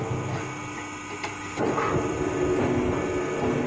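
Truck tyre-changing machine running with a steady motor hum, broken by a few sharp metallic knocks, the loudest about two seconds in, as the tyre shifts on its rim.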